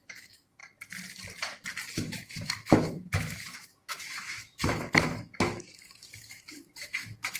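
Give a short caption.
Wooden spoon mixing gravy-soaked bread pieces in a metal tray: irregular wet squelches, scrapes and knocks against the tray.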